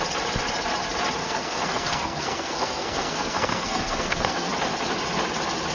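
A motor running steadily, an even mechanical noise with no change in pitch or level.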